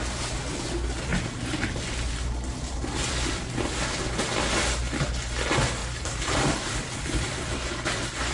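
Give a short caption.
Gift packaging handled and unwrapped: irregular rustling and crinkling.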